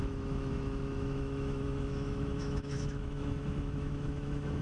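Kawasaki Ninja ZX-6R inline-four engine running steadily while cruising at a constant low speed, its tone holding even, under a heavy rush of wind and road noise.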